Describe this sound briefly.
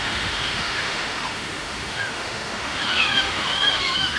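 Gull calling.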